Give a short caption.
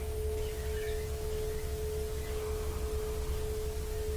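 Tibetan singing bowl ringing on one long, faint, steady tone, with a few fainter overtones above it.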